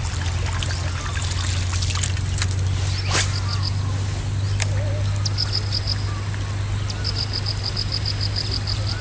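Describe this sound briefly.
Water trickling and lapping.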